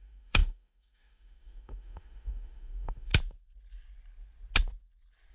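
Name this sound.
shotgun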